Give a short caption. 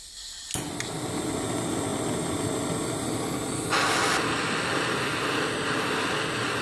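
Handheld butane torch: a click.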